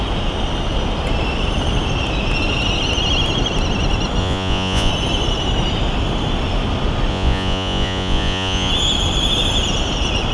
Hawaiian Islands, USA - Seep soundscape ...
Seep ... Sand Island ... Midway Atoll ... grey very windy day ... birds calling ... laysan duck ... laysan albatross calls and bill clapperings ... canaries ... red-tailed tropic bird ... open lavalier mics ...